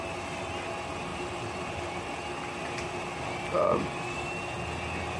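Steady hum of a window air conditioner running, with a man's brief "um" about three and a half seconds in.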